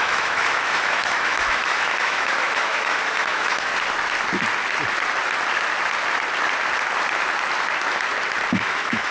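An assembly audience applauding steadily, with a few sharp claps close by standing out at a regular beat of about three a second. The applause dies away near the end.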